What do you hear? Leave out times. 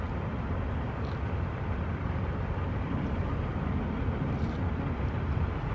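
Diesel switching locomotive running steadily as it moves a string of tank cars, a continuous low engine rumble with a few faint clicks.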